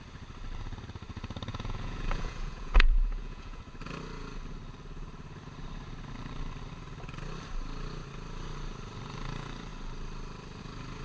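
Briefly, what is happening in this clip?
Single-cylinder dual-sport motorcycle engine running on a dirt trail, its note rising and falling with the throttle. One sharp knock.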